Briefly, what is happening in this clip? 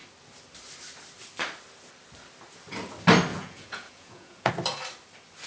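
Metal utensils clinking and scraping against a steel saucepan and a china plate as food is served and cutlery is picked up.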